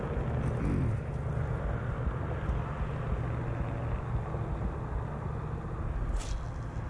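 Steady rumble of road traffic, with one sharp click about six and a half seconds in.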